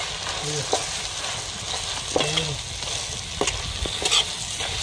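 Torn parotta and chicken fry sizzling as they are stirred and tossed in a large wok. A metal utensil knocks sharply against the pan a few times.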